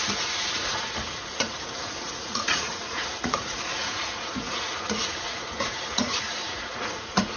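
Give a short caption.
Food sizzling in a hot pan while a utensil stirs it, with scattered clicks and scrapes against the pan.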